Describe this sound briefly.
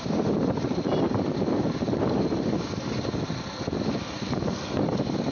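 Wind buffeting the microphone and the rushing noise of a motorcycle on the move, steady throughout.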